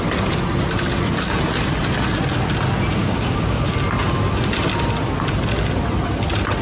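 Supermarket background noise: a steady hum and hubbub with small clicks and knocks scattered through it.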